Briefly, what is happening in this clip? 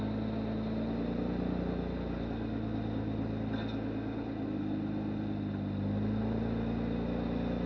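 1997 Lexus LX450's 4.5-litre straight-six engine running at a low crawl with a steady drone.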